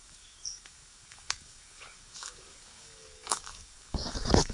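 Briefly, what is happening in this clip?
Footsteps crunching through dry leaf litter and twigs on a forest path.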